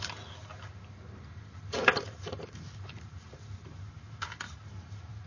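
A few short handling rustles and scrapes as a small metal part is turned in the fingers, the loudest about one and a half seconds in and another near the end, over a steady low hum.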